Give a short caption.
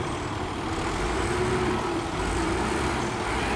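Heavy diesel construction machinery running continuously, with the engines revving up and falling back again and again under load.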